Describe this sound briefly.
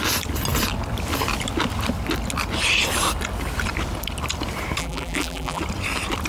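Several people eating spicy braised seafood and bean sprouts: chewing, slurping and smacking, with scattered sharp clicks of metal chopsticks against bowls and the metal tray.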